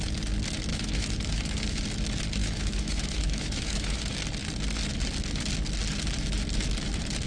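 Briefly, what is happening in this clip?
Heavy rain beating on a truck's windshield and roof, heard from inside the cab, over the steady hum of the engine and tyres on a wet road.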